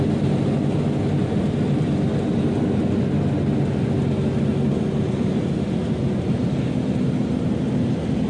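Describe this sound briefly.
Steady engine and tyre noise of a car driving slowly on a wet road, heard from inside the cabin: a low rumble with a faint engine hum.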